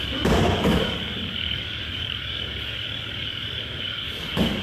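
Boxing gloves landing punches in sparring: two sharp thuds about half a second in and two more near the end. Under them runs a steady high-pitched chorus of frogs and insects.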